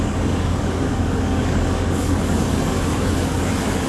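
Steady low hum and rumble of running shop machinery, even throughout, with no distinct clicks or knocks.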